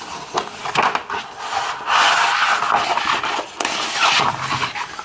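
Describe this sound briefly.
Paper dust jacket rustling and sliding as it is pulled off a cloth-over-board hardcover book, with a few light knocks of handling.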